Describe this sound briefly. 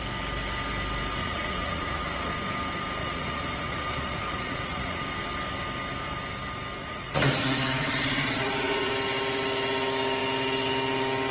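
Oil purifier machine running with a steady mechanical hum from its vacuum pumps.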